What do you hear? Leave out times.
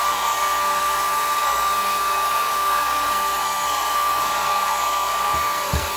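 Small handheld hair dryer running steadily, a rush of air with a steady high whine, held close to a canvas to dry the wet paint.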